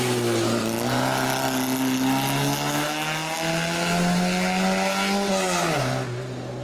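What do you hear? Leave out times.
Small historic rally cars passing one after another at full effort, each engine's pitch climbing and dropping repeatedly as it revs and changes gear.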